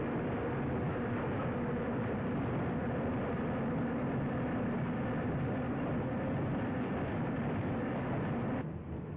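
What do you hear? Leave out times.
A vintage electric trolley car running on rails, heard from inside the car: a loud, steady rumble of wheels and running gear.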